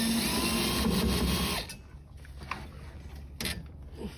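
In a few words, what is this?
drill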